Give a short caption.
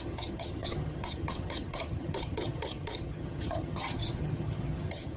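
Hands handling small plastic toy pieces and paper play money: a steady run of irregular sharp clicks, taps and rustles.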